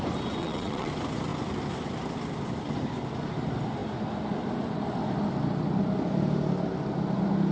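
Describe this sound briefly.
Intercity bus diesel engines running steadily amid traffic noise.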